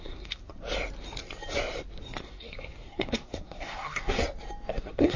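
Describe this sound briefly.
Close-miked eating sounds of a person chewing a mouthful of rice with egg, with wet mouth noises and sharp little clicks at irregular moments.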